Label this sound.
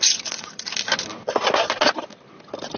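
power tool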